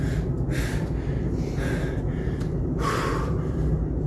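Heavy, hard breathing of a man recovering in the middle of a set of kettlebell snatches: about five sharp, noisy breaths, gasped in and blown out, about a second apart.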